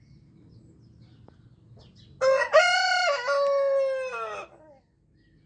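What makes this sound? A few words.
rooster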